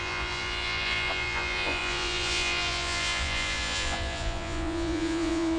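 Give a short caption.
Motor of a radio-controlled model jet formation plane flying overhead.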